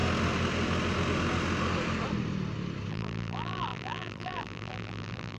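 Diesel engines of a Deutz-Fahr 55 hp 4WD tractor and a Mahindra tractor running under load as they pull a loaded trailer out of mud, growing fainter. A few short shouts from onlookers come in around three and a half to four and a half seconds in.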